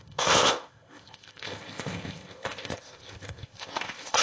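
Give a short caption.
Short bursts of airsoft rifle fire.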